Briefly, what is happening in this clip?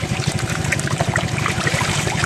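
Water trickling and pouring through a split-bamboo screen into a woven basket full of small puti fish, with scattered small splashes. A steady low engine-like throb runs underneath.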